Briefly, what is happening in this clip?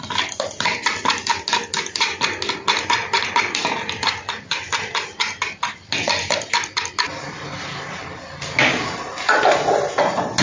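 A metal fork beating eggs in a plastic cup.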